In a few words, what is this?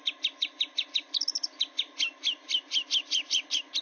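shrike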